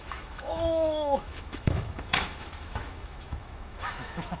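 A football kicked hard once about one and a half seconds in, a sharp single strike, followed about half a second later by a weaker knock of the ball. Shortly before the kick a person makes a short held vocal call.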